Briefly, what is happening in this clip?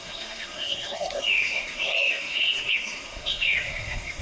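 Several wild birds singing and calling, with quick, chattering high phrases over a few lower, softer notes. A low rumble comes and goes.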